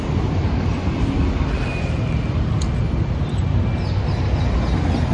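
Outdoor city street noise: a steady low rumble of traffic, with a faint high squeak or two partway through.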